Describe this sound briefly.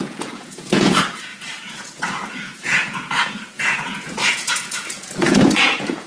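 A French bulldog puppy barking and whimpering while playing with a large inflated ball, amid repeated sharp knocks of the ball and its paws against the floor, stairs and furniture.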